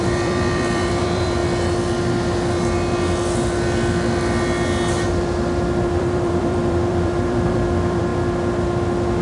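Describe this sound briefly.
Stationary woodworking machines running with a steady motor drone.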